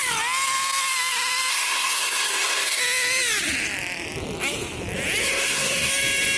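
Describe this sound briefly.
Lawn mower running through very tall, overgrown grass, a steady engine note whose pitch dips briefly several times as it bogs under the load.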